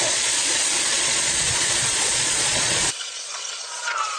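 CNC plasma cutter's torch firing and cutting steel plate: a loud, steady hiss of the air plasma arc that cuts off abruptly about three seconds in, leaving quieter ticking and a faint whine.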